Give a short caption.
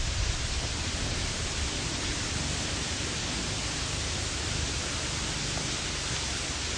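Steady hiss with an uneven low rumble underneath; no distinct event stands out.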